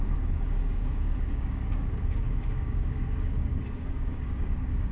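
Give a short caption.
Intercity passenger train running at speed, heard from inside the carriage: a steady low rumble of wheels on rails and the moving coach.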